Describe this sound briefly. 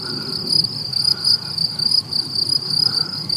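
Cricket stridulating in a continuous high-pitched pulsing trill.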